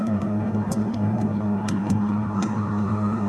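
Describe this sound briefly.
Sticks burning in a beer-can wood stove, giving scattered sharp crackles, over a steady low hum.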